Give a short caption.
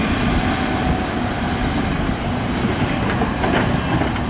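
Heavy diesel excavator engine and hydraulics working steadily, with a sustained low hum and a few sharp metal knocks.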